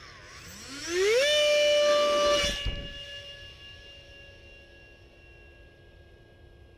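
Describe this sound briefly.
Electric ducted fan of a 64mm EDF MiG-15 model jet spooling up in a rising whine.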